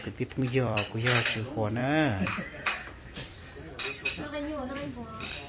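Plates, bowls and cutlery clinking as dishes are passed and handled around a shared meal table, with people talking over it.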